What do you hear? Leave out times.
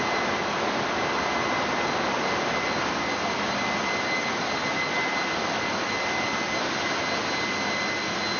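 Loud, steady noise of a tanker's engine-room machinery running, with a thin, constant high whine in it.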